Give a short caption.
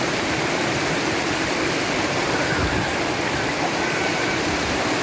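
Shallow river rapids rushing and splashing over boulders, a steady, unbroken wash of water.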